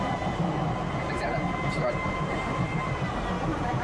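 Docklands Light Railway train running, heard from inside the carriage: a steady rumble of wheels on the track with a faint, steady whine above it.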